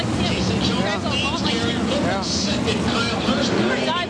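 A pack of World of Outlaws 410 V8 sprint car engines running at low speed, a steady deep rumble, with grandstand spectators talking over it.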